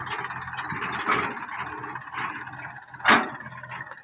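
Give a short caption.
Massey Ferguson 241 DI tractor's three-cylinder diesel engine running steadily.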